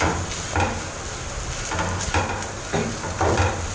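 Wooden spatula stirring and scraping mashed, spiced potatoes in a non-stick frying pan: a handful of faint, soft scrapes and taps at irregular intervals.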